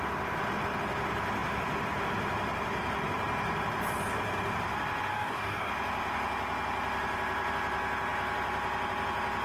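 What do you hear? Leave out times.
Crane truck's diesel engine running steadily.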